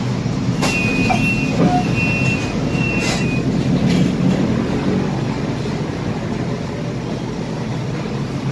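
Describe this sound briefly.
Cab noise of a Scania K320IA articulated bus under way: a steady engine and road rumble heard from the driver's seat.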